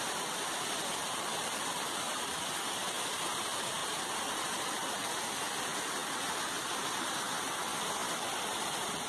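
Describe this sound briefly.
Waterfall: a river pouring over rock ledges, a steady full rush of water.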